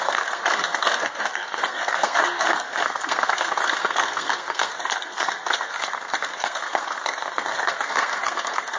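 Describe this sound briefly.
Crowd applauding: many people clapping steadily and continuously.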